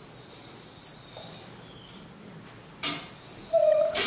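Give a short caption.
Golden retriever making its morning noises to wake its owner.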